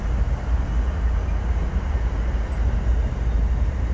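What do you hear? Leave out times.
Amtrak passenger cars rolling steadily past at close range: a continuous rumble of steel wheels on the rails with a steady low hum underneath.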